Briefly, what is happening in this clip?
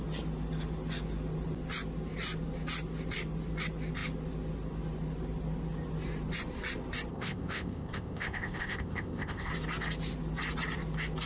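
Felt-tip marker drawing on paper.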